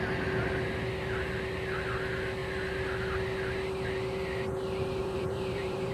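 Truck-mounted knuckle-boom crane's hydraulics running with a steady whine as it lifts a heavy diesel engine on chains. The whine cuts out briefly near the end.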